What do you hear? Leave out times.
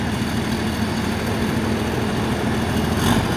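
Cadillac Gage V100 armored car's engine running.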